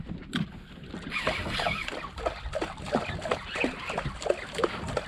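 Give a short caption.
Water lapping and slapping against the hull of a small fishing boat.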